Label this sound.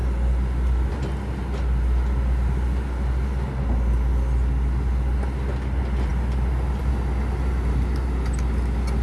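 excavator engine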